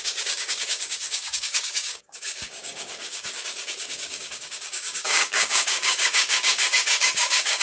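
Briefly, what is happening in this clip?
Abrasive paper rubbed by hand over cast-metal breast drill parts patched with filler, in quick back-and-forth sanding strokes that scrape steadily for long runs.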